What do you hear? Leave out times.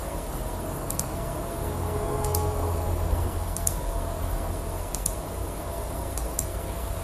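Computer mouse clicking.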